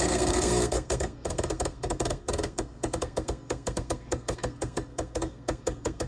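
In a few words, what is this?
espresso machine pump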